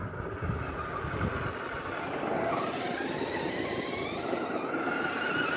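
Electric motor and drivetrain of a Traxxas RC truck running, a whine that rises and falls in pitch with the throttle, a little louder in the second half.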